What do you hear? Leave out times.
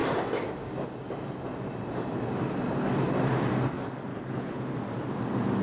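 R142 New York City Subway train entering a station on a curve.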